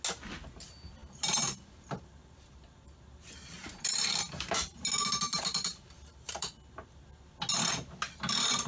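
Sheet metal being handled and fed into a hand-operated slip roll: short bursts of metallic scraping and rattling, with single sharp clicks between them.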